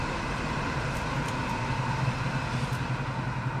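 Steady road traffic noise, with a low engine hum that grows louder about one and a half seconds in.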